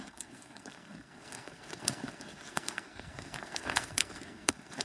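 Scattered sharp clicks and light knocks with faint rustling: movement over rock and dry brush, thickening near the end.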